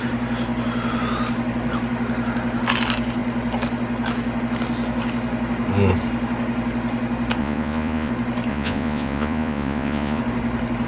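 Close-miked eating of deep dish pizza: scattered small clicks and crackles of chewing and tearing crust, with a soft thump about halfway through, over a steady low electrical hum.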